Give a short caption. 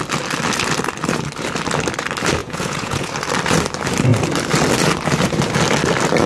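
Green plastic poly mailer bag crinkling and rustling as hands pull and tear it open, with a few louder sharp rips of the plastic.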